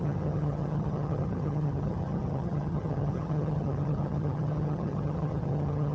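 Steady low rumble of tyre, road and engine noise inside a car's cabin while it drives along a highway.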